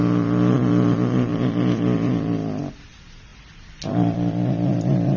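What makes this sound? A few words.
cat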